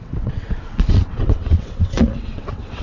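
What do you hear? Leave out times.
Handling noise from things being moved about inside a van: irregular rattling and clicking, with several sharp knocks.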